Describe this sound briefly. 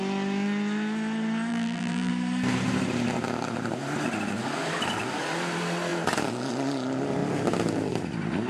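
Rally car engines at full effort on a tarmac stage, several cars in turn.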